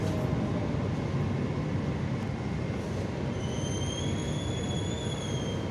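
Metro train cabin noise as the train slows into a station, with a high-pitched squeal for about two seconds near the end as it comes to a stop.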